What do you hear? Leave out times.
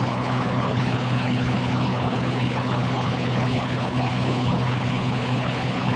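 Cessna U206G's six-cylinder piston engine and propeller running steadily in flight, heard inside the cockpit as an even, loud drone.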